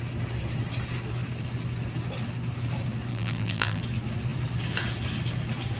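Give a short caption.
Flour-dredged fish pieces frying in hot oil in a wok: a steady sizzle, with a few sharp clinks of a fork and spatula against the metal wok and flour bowl.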